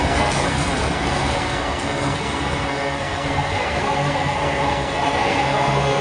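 Container flat wagons of a freight train rolling past, a steady rumble of steel wheels on the rails, with a faint high wheel squeal creeping in near the end.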